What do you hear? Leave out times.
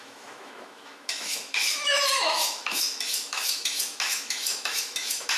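A fillet knife being honed on a sharpening steel.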